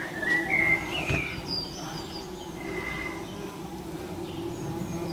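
Songbirds chirping and whistling in short phrases, loudest about half a second in. Beneath them runs a steady low buzz of bumblebees swarming around their disturbed nest.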